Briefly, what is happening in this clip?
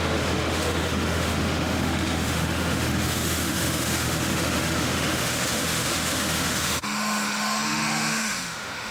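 Old farm tractor's engine running steadily as it tows a mower across a field.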